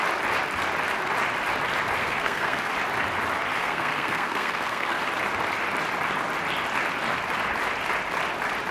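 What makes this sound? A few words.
audience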